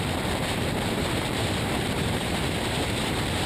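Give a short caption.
Loud, steady rush of wind and road noise on a hood-mounted camera of a race car at track speed.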